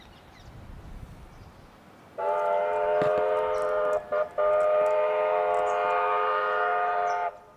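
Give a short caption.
Steam locomotive chime whistle sounding one long blast of several notes at once.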